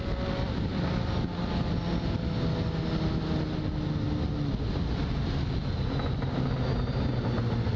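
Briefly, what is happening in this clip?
Yamaha XJ6's 600 cc inline-four running at highway speed under heavy wind rush, its pitch falling early on and rising and falling again mid-way as the throttle changes.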